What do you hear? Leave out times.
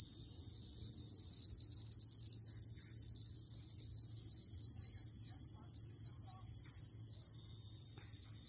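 A chorus of crickets trilling: one steady high-pitched trill with a fast pulse.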